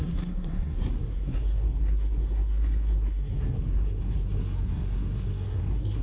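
Heard from inside the cabin, the Mk2 Golf GTI's big-turbo 1.8T 20-valve four-cylinder runs steadily at low revs with a deep, even rumble.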